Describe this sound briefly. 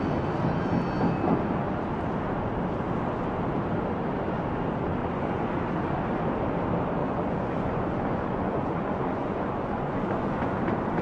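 Jet engines of an Airbus A330 airliner rolling along a wet runway: a steady, even rumbling rush with no clear tone, holding at the same loudness throughout.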